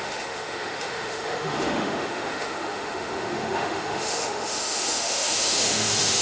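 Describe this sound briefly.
Hankyu 1000 series electric train approaching the platform.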